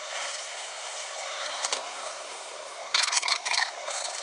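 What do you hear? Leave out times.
Sandpaper rubbed by hand back and forth over rusty steel undercarriage pipes, scraping loose rust off in quick, rapid strokes.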